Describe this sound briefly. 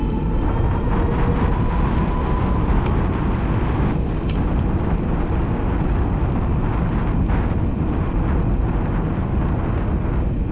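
Wind noise and rolling noise on a moving action camera's microphone along a paved path, a steady rumble throughout.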